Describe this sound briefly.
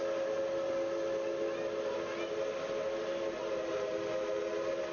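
Steam train running with a regular beat.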